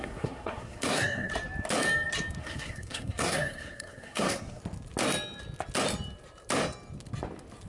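Seven gunshots fired at a steady pace, roughly one every 0.8 seconds, each followed by the ring of a struck steel target.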